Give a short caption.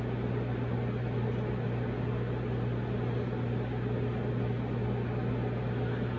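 Steady low machine hum of a fan or appliance running in the room, holding one even pitch throughout.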